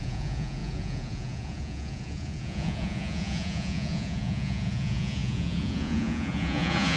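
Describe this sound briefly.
Cars and trucks driving slowly past one after another, engines running at low speed with tyre noise.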